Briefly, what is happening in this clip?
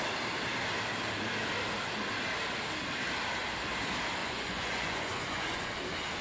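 Container freight train.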